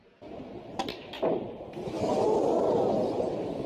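Snooker cue striking the cue ball about a second in, followed by sharp clicks of balls colliding. Then the crowd noise swells loudly and dies away slowly.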